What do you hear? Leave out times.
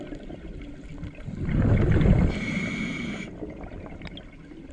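Scuba breathing through a regulator underwater.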